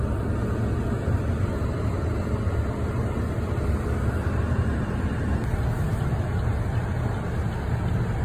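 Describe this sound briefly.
Car driving on snow-covered roads, heard from inside the cabin.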